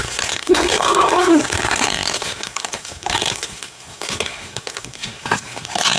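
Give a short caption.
A dead tree coming down after being rocked at its resonant frequency: wood cracking and branches snapping and crackling.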